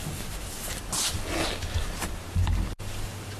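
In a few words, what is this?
handling noise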